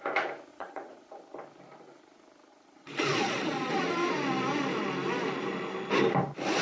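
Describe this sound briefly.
Compact trim router running at full speed with one steady high whine as it cuts hinge recesses in chestnut wood.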